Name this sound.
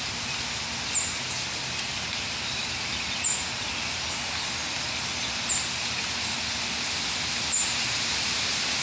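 rain and bird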